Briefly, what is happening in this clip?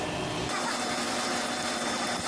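Sauce squeezed from a pouch into a frying pan and simmering with the meat and onion, a soft liquid cooking sound.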